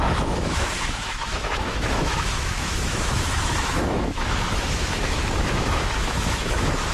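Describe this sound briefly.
Skis hissing and scraping through soft spring corn snow on a fast descent, with wind buffeting the microphone.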